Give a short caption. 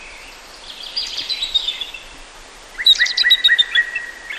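Several small birds chirping and singing.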